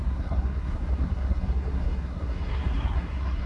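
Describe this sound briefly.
Outdoor harbour ambience: a steady low rumble.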